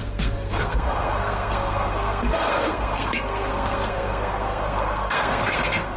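Oven door opened, then a heavy lidded casserole dish set onto the oven's wire rack, with several sharp knocks and rattles of the dish against the metal shelf, the busiest cluster near the end.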